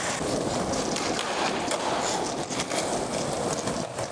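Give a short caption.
Skateboard wheels rolling over rough concrete in a steady roar, with a few sharp knocks of the board against the ground along the way.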